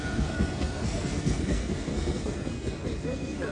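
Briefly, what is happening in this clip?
Autorack freight cars rolling past close by, their wheels rumbling and clacking over the rail joints.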